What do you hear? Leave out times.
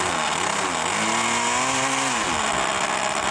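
Model airplane engine running loudly on the stand.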